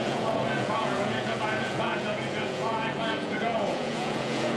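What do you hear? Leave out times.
Dirt-track sport modified race cars' V8 engines running continuously and loud as the field circles the oval, the pitch swelling and easing as cars pass.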